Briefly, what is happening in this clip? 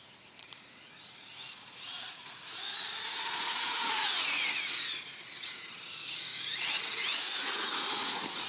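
Traxxas 1/16 Summit electric RC truck driving on asphalt.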